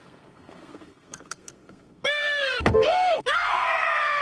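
A man screaming in a high, strained voice, starting about two seconds in and breaking off briefly twice. Before it there is only a low hiss with a few light clicks.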